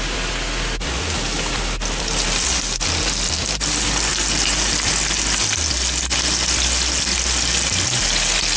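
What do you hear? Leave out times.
Flour-coated bangamary fish frying in hot oil in a pan.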